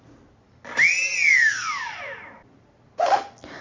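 Brushless motor of an RC model plane giving one brief turn: a whine that rises for a moment, then falls steadily in pitch over about a second and a half as it winds down. This is the normal single motor turn when the Byme-A flight controller finishes its attitude calibration. A short scuff follows near the end.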